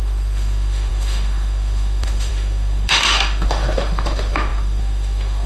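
Handling clatter of a smoothie bottle being picked up over a plate: one sharp clatter about three seconds in, then a few lighter knocks. A steady low hum runs underneath.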